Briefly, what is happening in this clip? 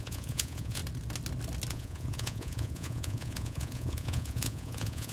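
Wood fire crackling in a fireplace.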